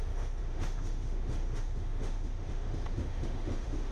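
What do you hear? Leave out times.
Boeing 737-400 flight deck during the landing roll-out and slowing: a loud, steady rumble of the wheels rolling on the runway and of the airframe, with the engines back from reverse thrust.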